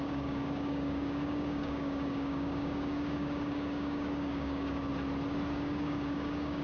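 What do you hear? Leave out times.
Valtra T202 tractor's six-cylinder diesel engine running steadily under load while pulling a seven-furrow reversible plough, heard up close.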